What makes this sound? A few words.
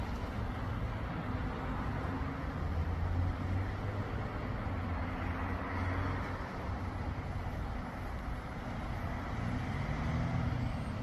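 truck engine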